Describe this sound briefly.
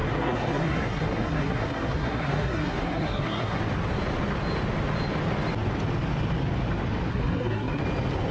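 Steady low rumble of street traffic, with a few faint high tones over it.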